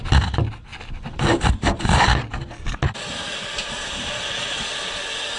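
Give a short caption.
Irregular rubbing, scraping and knocking from gloved hands and boots on an aluminium ladder during a climb down.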